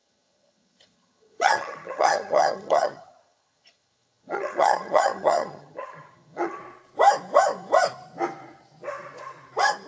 Park, Stary Sącz, Poland - (-194) Dog barking at night
Recording of a barking dog at night in a calm neighborhood.
województwo małopolskie, Polska, 16 November 2013